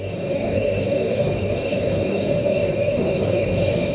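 Steady background noise with a low hum and a faint, constant high-pitched whine, with no distinct events: room tone.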